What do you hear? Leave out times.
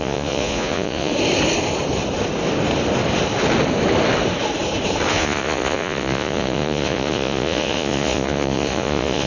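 Rushing noise of riding a snowboard down a piste.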